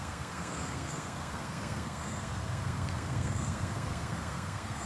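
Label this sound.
grasshopper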